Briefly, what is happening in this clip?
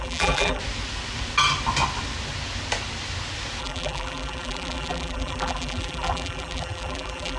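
Shrimp sizzling in a frying pan.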